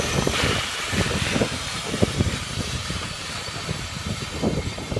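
An Ivatt 2MT 2-6-0 steam locomotive standing and venting steam low down beside its wheels: a loud, steady hiss that starts suddenly and eases a little after the first couple of seconds. Irregular low thumps run underneath.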